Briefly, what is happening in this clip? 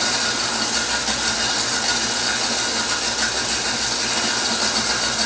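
Countertop blender motor running steadily, stirring a balsamic vinaigrette while canola oil is poured in slowly through the lid so that the dressing emulsifies and does not separate.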